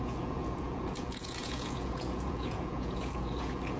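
Chewing and crunching of crisp hard-shell tacos, close to the microphone: a run of irregular crackles, thickest about a second in.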